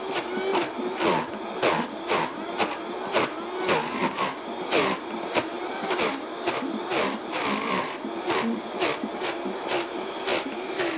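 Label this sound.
blender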